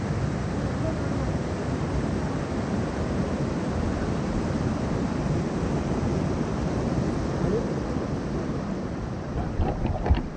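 Steady rush of a mountain stream's flowing water, with a few short knocks about nine and a half seconds in.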